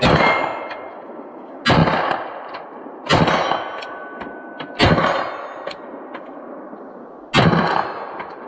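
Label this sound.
pistol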